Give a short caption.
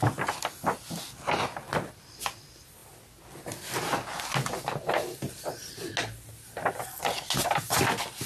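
Rustling and crackling of the protective cover sheet on a diamond painting canvas as it is peeled back and smoothed down by hand, with scattered sharp clicks.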